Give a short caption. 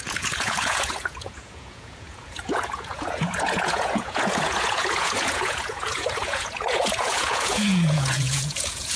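A dog wading through a shallow creek, water sloshing and splashing around its legs in irregular spells.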